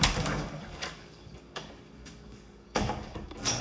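Wooden panel door being unlatched and swung open, a sharp clack about a quarter second in followed by a few lighter knocks, then another clatter near the end.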